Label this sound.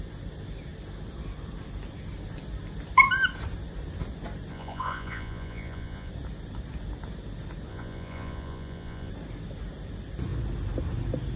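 monkey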